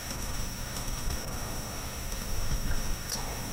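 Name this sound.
computer mouse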